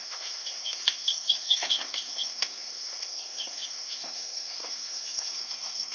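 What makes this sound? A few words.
insects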